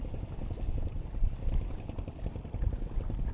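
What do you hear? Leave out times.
Wind buffeting the camera microphone in uneven gusts, with water lapping against the concrete breakwater.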